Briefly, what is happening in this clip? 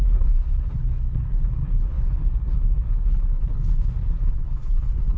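Renault Trafic van driving, heard from inside the cab: a steady low rumble of engine and road noise.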